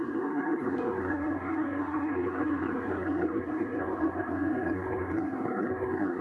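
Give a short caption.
Large planetary Jupiter gong played continuously with a mallet, sustaining a dense, steady wash of many ringing tones at an even loudness.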